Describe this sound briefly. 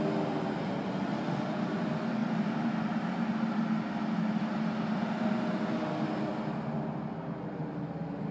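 Kubota SVL75 compact track loader's diesel engine running hard under hydraulic load, its pitch rising and falling several times as it dumps the bucket, drives and digs, with some clatter from the machine.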